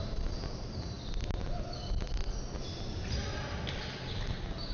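A basketball bouncing on a hardwood court, with several sharp knocks, and sneakers squeaking on the floor as players move.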